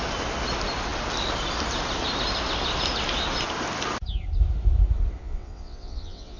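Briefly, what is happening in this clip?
Steady hiss of rain falling in a forest.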